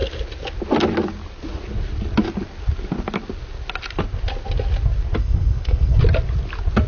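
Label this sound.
water splashing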